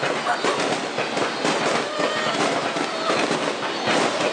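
Fireworks display: a dense, continuous barrage of cracks and pops from many bursts in quick succession.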